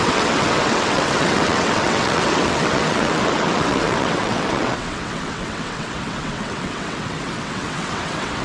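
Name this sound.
river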